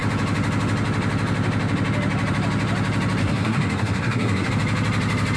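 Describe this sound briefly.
Tour boat's engine running at a steady pace, a low even drone heard from on board.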